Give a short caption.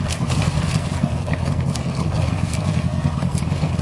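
A small boat's motor running steadily at low speed, a constant low hum, with the light splashing of front-crawl arm strokes breaking the water.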